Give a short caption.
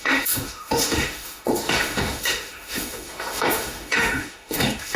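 Pieces of raw meat dropped by hand into a stainless steel pot, making irregular knocks and clinks against the metal, some ringing briefly.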